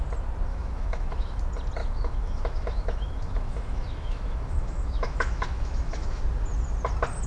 09:31 Berlin, Alt-Friedrichsfelde, Dreiecksee - train junction, pond ambience